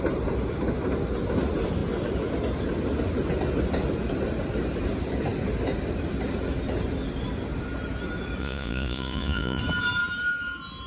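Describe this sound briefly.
An R62A subway train rumbles into an elevated station, its wheels and brakes squealing briefly with high tones as it slows.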